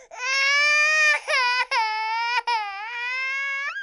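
An infant crying: one long wailing cry of about a second, followed by three shorter, broken cries.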